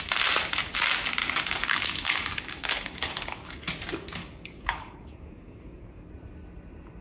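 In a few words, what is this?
plastic bag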